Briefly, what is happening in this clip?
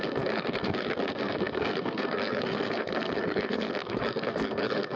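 Road bicycle and its mounted action camera rattling over cobblestones: a dense, irregular clatter of jolts with a steady hum underneath.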